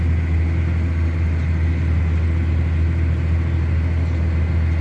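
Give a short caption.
John Deere tractor's diesel engine running at a steady speed, a deep, even drone with no change in pitch.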